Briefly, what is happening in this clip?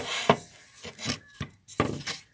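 Rubbing and handling of a wooden machete handle.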